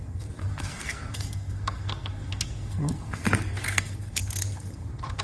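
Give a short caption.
Scattered light clicks, rattles and rustles of gloved hands handling and fitting small car parts while mounting an air-con condenser, over a steady low hum.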